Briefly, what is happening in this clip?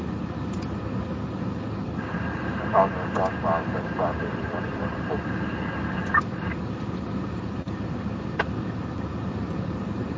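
Steady low rumble inside a stationary car.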